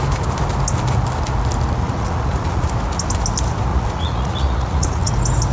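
Horse cantering on a soft arena surface: muffled hoofbeats with short clicks, over a steady low rumble.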